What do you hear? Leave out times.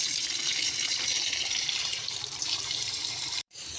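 Tap water pouring in a steady stream into a plastic basin of wet clothes being worked by hand.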